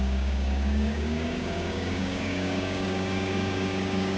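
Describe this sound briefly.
Suzuki Swift 1.3 L four-cylinder engine held at raised revs.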